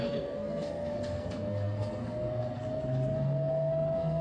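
Meitetsu 3500 series electric train accelerating away from a station: the VVVF inverter and traction motors whine in several tones that rise steadily in pitch as the train gathers speed, with a few light clicks.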